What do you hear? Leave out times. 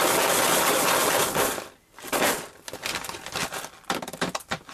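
Dozens of plastic SKCM Blue Alps switch stems rattling inside a Ziploc bag as it is shaken to spread a thin film of lube over them.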